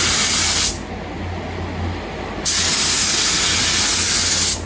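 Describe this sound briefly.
Gravity-feed spray gun spraying clear coat.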